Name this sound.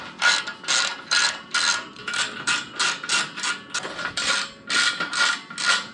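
ratchet wrench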